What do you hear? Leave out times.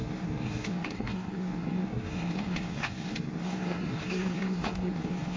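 Bombardier Q400's Pratt & Whitney PW150A turboprop engine running down after shutdown, heard from inside the cabin.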